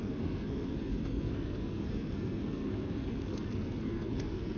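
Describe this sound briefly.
Steady low rumble of a Boeing 767-300ER heard inside the cabin as the jet taxis on its engines.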